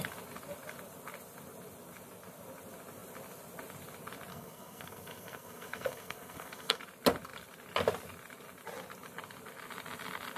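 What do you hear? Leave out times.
Pot of noodles bubbling at the boil, with a few sharp clicks and knocks.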